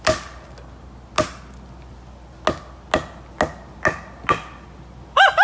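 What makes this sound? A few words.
stick hitting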